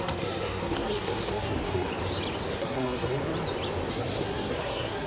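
Outdoor ambience: a steady background rush with small birds chirping in short, high, downward-sweeping calls scattered through it.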